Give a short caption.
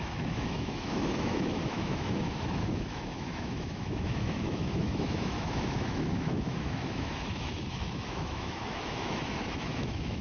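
Small ocean surf breaking and washing up the sand, a steady rushing that swells and eases as waves come in, with wind buffeting the microphone.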